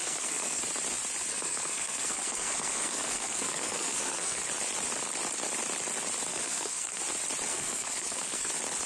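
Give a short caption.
Heavy, steady downpour of rain falling on leaves, grass and waterlogged ground.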